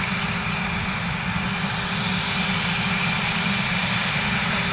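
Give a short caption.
Twin Williams FJ44 turbofan engines of a Cessna Citation CJ2+ business jet running at taxi power: a steady jet whine over a low rumble, growing gradually louder as the jet taxis closer.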